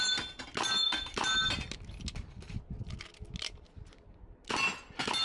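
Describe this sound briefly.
Smith & Wesson revolver firing rapid shots at steel targets, each hit answered by the ring of a struck steel plate.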